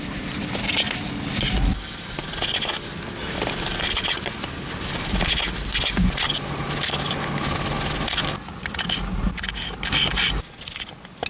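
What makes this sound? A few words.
knife cutting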